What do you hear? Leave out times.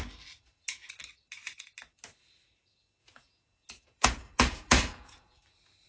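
Hammer tapping a flathead screwdriver set against the jaws of a jammed keyless chuck on a DeWalt 18V cordless drill, to knock a stuck jaw back into place.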